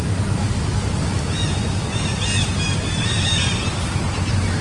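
A run of short, high chirping animal calls from about one and a half to four seconds in, over a steady low rumble.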